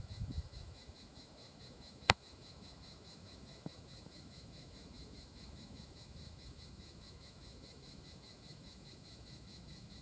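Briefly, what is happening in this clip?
Steady chorus of insects: a continuous, finely pulsing high-pitched buzz.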